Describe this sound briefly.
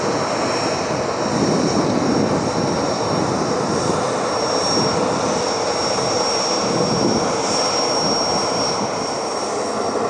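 Boeing F/A-18F Super Hornet's twin General Electric F414 turbofans, loud jet noise as the fighter flies past.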